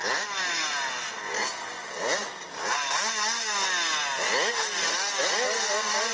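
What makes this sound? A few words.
motorcycle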